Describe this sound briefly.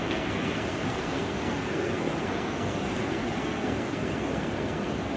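Large ocean swell breaking, heard as a continuous, even wash of surf noise with no separate crashes standing out.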